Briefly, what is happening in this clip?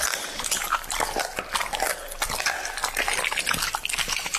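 Rottweiler chewing and crunching raw chicken, a dense run of wet crunches and jaw smacks.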